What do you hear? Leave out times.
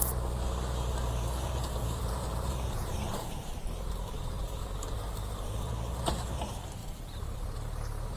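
Kubota M6040SU tractor's four-cylinder diesel engine running steadily under load as it pulls a rear rotary tiller through dry ground.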